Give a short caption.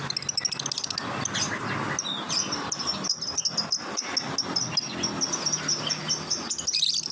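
Lovebirds chirping in a cage, a dense stream of short, high chirps over a steady background din.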